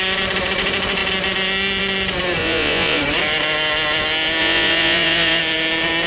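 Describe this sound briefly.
KZ125 shifter kart's 125cc two-stroke engine at racing speed, heard close up from onboard. Its pitch climbs and falls back over and over.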